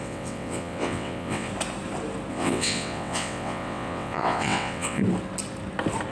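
Close-up eating by hand: chewing and mouth sounds with scattered small clicks. A sharper knock of a bowl against the table comes about four and a half seconds in, followed by a few lighter knocks.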